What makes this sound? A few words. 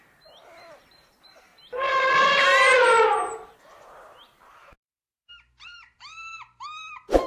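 dog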